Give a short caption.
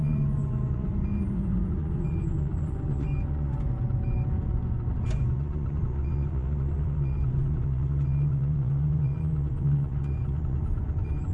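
2010 Pierce Arrow XT fire engine running as it pulls up.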